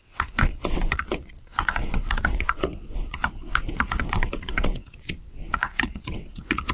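Typing on a computer keyboard: a quick, irregular run of keystroke clicks with brief pauses between words.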